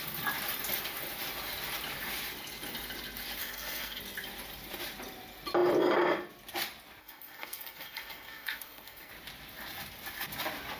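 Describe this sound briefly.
Kitchen tap running into a metal sink while dishes are washed by hand: a short run of water.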